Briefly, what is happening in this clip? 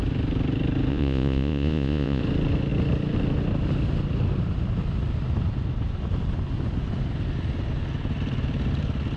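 Trail motorcycle engine running at a steady cruising pace on a rough grass track.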